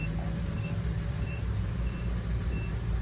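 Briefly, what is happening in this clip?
Heavy diesel earthmoving machinery running under load, its engine a deep steady rumble.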